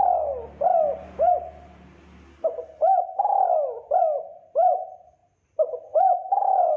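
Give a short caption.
Spotted dove cooing in repeated phrases, each a run of several short rising-and-falling coo notes. Four phrases follow close on one another.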